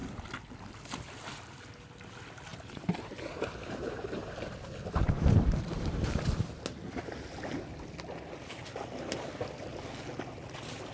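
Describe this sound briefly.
Muddy water splashing and sloshing as a baby Asian elephant plays, kneels and rolls in a shallow puddle, with irregular splashes throughout.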